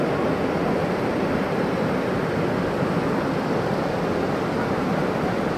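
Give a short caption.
Muddy floodwater of a cloudburst flash flood rushing down a valley in a steady, unbroken noise.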